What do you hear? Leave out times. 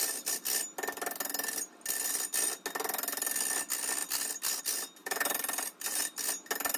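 Wood being worked on a turning lathe.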